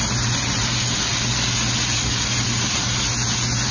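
Mushrooms, peppers and peas sizzling in olive oil in a hot sauté pan: a steady hiss of frying and steam, with a low steady hum underneath.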